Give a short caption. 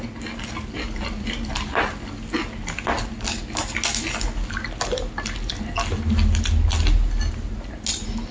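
A person chewing Very Berry Cheerios in milk: a faint, continuous run of small crisp crunches, with a few louder crunches along the way.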